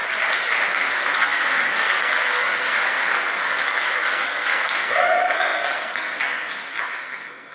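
Audience applauding steadily, tapering off over the last second.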